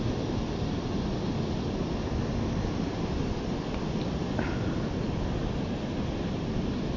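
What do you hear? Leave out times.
Steady surf washing on a beach, with wind blowing across the microphone.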